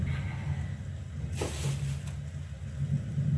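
Steady low background hum or rumble, with one short rustling hiss a little under one and a half seconds in.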